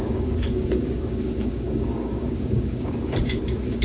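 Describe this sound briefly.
Shaving brush face-lathering against stubble: faint soft swishing with many small crackling clicks from the wet lather, busiest late on.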